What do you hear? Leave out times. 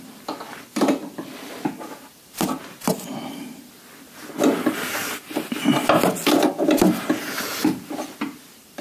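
Hand tools working the mounting bolt of a rear air shock absorber as it is tightened.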